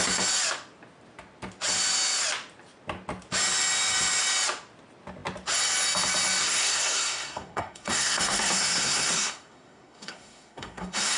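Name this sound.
electric screwdriver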